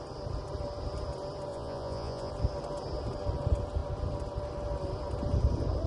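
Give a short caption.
Truck-mounted borewell drilling rig's engine running steadily, with gusty wind rumbling on the microphone.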